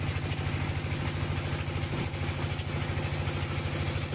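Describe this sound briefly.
Band sawmill running steadily, a constant low drone with the blade cutting lengthwise through a log.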